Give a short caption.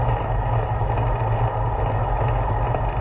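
Steady wind rush and road rumble from a bicycle in motion, carried through a handlebar camera mount.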